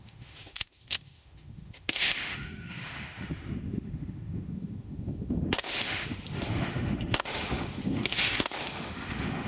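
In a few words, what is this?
revolver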